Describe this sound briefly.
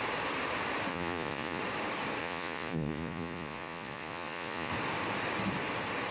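Thunderstorm: rain falling steadily, with low rumbles of thunder swelling now and then.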